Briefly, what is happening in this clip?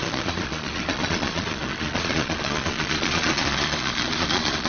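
Freight train of covered hopper cars rolling past with a steady clatter of wheels on the rails and rattling cars.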